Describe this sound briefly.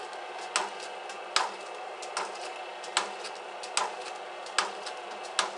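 US301s machine running 0.6 g salt pouches.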